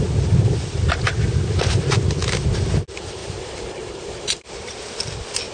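Climbing gear handled by hand: sharp metallic clicks of a harness, clip and lanyard. A few come over a low rumble in the first half, then a handful more after a cut, the loudest about four and a half seconds in.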